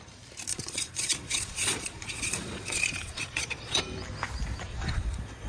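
A thin metal rod scraping and picking packed dirt out of the plug recess on an excavator's track final drive hub. It makes a run of light, uneven scratches and ticks, with one sharp metallic click about four seconds in.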